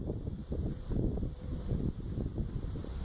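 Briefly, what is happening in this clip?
Wooden spoon stirring a thick, syrupy apple wine must in a plastic bucket: irregular sloshing and swishing strokes, with wind buffeting the microphone.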